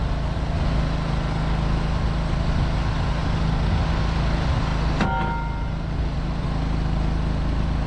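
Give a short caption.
Mini skid steer's small engine running under heavy load as its hydraulics lift the tongue of a flatbed trailer and its tracks try to pull it.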